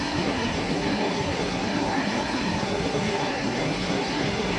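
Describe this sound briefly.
Vertical lathe turning a large steel ring: the steady noise of the rotating table and the tool cutting steel, with a few brief metallic clinks.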